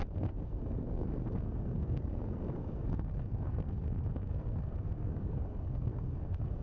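Loud, steady wind buffeting on the microphone of a camera travelling on a moving vehicle, a dense low rumble with no engine note standing out, and a brief knock just after the start.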